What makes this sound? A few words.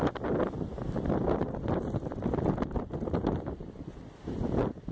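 wind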